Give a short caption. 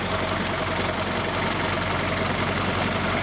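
Engine of a streamlined miniature railway locomotive running steadily as it travels along the track and draws up, a continuous mechanical hum.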